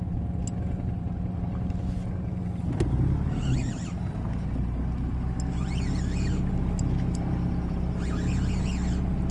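Boat motor running with a steady low hum, getting louder about two and a half seconds in. Brief high squeaking sounds come three times over it.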